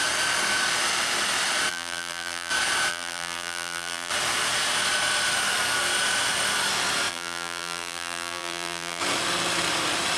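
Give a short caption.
Virginia Abrasives VA CD3 three-speed handheld electric core drill wet-coring into a stone block, its motor and gearbox running with a steady high whine whose pitch wavers slightly as the bit takes load.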